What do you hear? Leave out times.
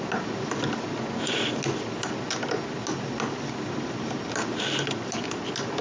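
Metal loom hook clicking and tapping against the plastic pegs of a rubber-band loom as the bottom bands are hooked up and over each peg: a run of light, irregular clicks and small snaps.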